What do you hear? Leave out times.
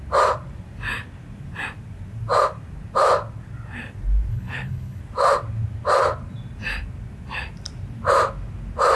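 A woman's audible breathing while exercising.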